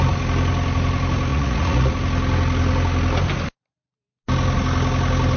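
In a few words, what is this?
engine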